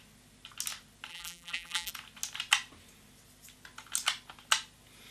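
Irregular clicks and clacks from a Razer Huntsman opto-mechanical keyboard as keycaps are pushed onto their clicky switches and pressed, a few clacks louder than the rest.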